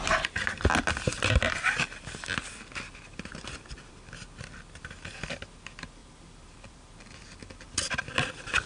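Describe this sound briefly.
Unboxing handling noises: a stylus pen, its cardboard box and the foam insert being picked up and moved, giving scattered clicks, taps and scrapes. They come in clusters.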